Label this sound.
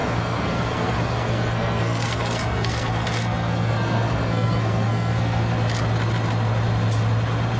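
car engine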